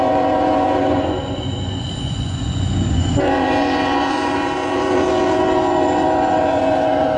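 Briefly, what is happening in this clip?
Air horn of a CSX freight locomotive sounding for a grade crossing.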